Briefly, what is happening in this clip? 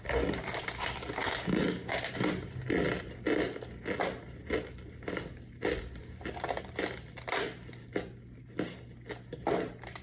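Crunchy bites into a dense, chalky white powder brick, with chewing and the brick cracking and crumbling as it is squeezed in the hands.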